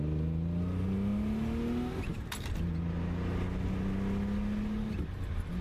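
Audi S4's twin-turbo V6 pulling hard under full boost, heard from inside the cabin. The engine note climbs in pitch, drops at an upshift with a sharp click just under two and a half seconds in, climbs again, and drops at a second upshift about five seconds in.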